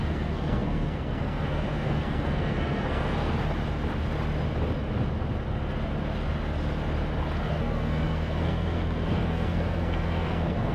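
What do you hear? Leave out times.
ATV engine running steadily while riding, with wind on the microphone.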